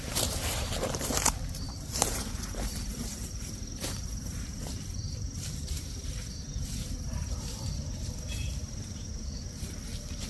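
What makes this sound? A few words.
insect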